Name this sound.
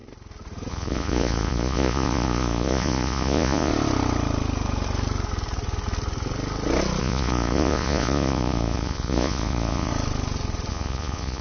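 mountain bike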